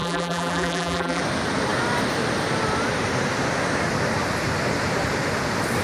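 Niagara Falls: the steady, unbroken rush of a huge volume of falling water and spray, heard from an overlook.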